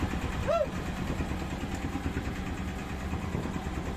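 A fishing boat's engine running steadily, with a short voice-like exclamation about a second in.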